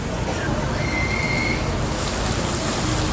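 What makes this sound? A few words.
deep fryer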